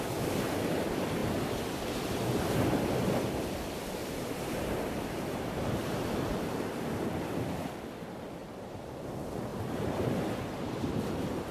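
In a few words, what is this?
wind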